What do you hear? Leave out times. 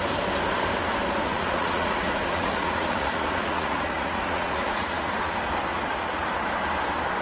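Freight train's open wagons rolling away along the track.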